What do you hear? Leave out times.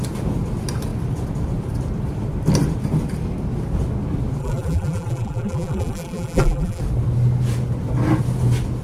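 Scattered knocks and clatters of a cordless angle grinder and its parts being handled and set down on a workbench, over a steady low hum.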